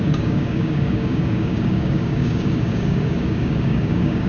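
Steady low rushing noise of the stove heating a wok of water with small squid in it, the water not yet at a boil. A single light clink of a metal spatula against the wok about a third of a second in.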